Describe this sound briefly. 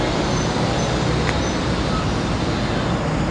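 Type 25T passenger coaches rolling past on the line, a steady rumble and hiss of wheels on rail heard from some distance.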